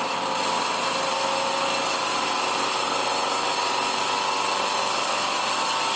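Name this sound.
electric motor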